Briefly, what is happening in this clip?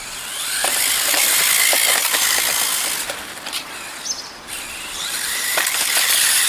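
ZD Racing EX-16 1/16-scale brushless RC drift car driving over stone paving.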